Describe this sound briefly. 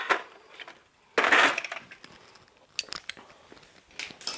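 Metal hand tools clinking and clattering at irregular intervals as a socket set is handled.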